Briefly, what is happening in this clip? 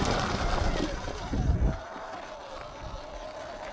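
Sur-Ron electric dirt bike being ridden.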